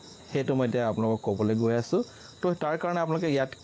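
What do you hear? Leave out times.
A man talking in short phrases with brief pauses, over a faint, steady high-pitched whine.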